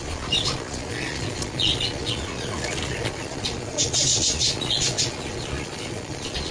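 Durian husk being pried and torn apart by hand, the fibrous rind crackling and ripping, loudest as a rapid crackle from about three and a half to four and a half seconds in.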